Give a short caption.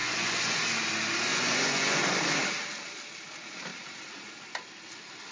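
Stock 2012 Jeep Wrangler JK's 3.6-litre V6 engine revving up and down as it climbs a sandy hill.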